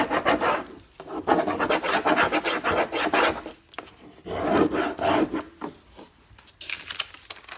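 A stick rubbing a rub-on transfer onto a painted surface to burnish it down: quick scratchy back-and-forth strokes in about four short bouts, with brief pauses between them.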